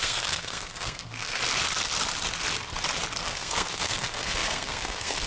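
Plastic mailing bag crinkling and rustling as it is cut open with scissors, close to the microphone.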